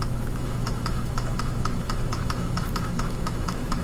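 Rapid series of light computer mouse clicks, about five a second, as a brush is dabbed onto a layer mask, over a low steady hum.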